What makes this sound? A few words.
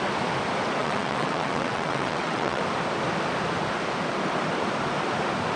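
river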